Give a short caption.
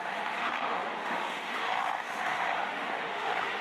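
Firefighting helicopter in flight.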